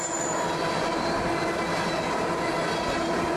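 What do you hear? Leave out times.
Empty coal hopper cars rolling past at close range: steel wheels on rail making a steady loud rumble with ringing wheel squeal.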